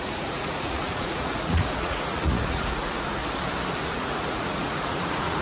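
Heavy storm rain pouring down, a steady hiss, with two brief low thumps about one and a half and two seconds in.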